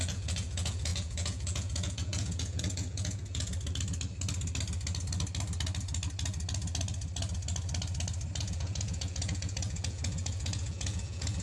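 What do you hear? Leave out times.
2005 Big Dog Ridgeback chopper's V-twin engine starting.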